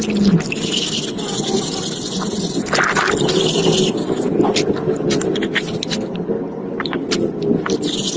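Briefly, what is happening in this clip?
Wire brush scrubbing a rusty angle grinder's housing in a tub of soapy water: irregular rasping strokes of the bristles, with splashing and dripping water.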